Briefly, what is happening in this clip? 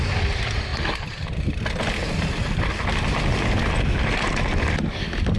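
Mountain bike descending a dry, rocky dirt trail: tyres rolling and crunching over dirt and stones, with frequent knocks and rattles from bumps, and wind buffeting the microphone as a steady low rumble.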